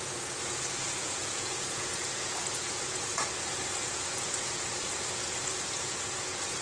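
Gulgule fritters of wheat flour and jaggery deep-frying in oil in a kadhai, a steady sizzle as a slotted metal spoon turns them. About three seconds in, one sharp clink of the spoon against the pan.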